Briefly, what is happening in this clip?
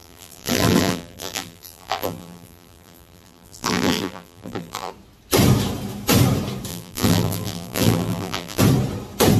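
Furnace sheet metal being struck.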